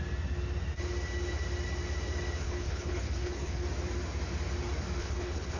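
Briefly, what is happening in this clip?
Passenger train running at close range: a steady heavy rumble with a constant low hum, faint high wheel squeals and a few sharp clicks from the rails.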